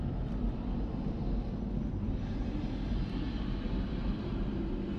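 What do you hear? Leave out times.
Vehicle engine and road noise heard from inside the cab while driving slowly, a steady low rumble.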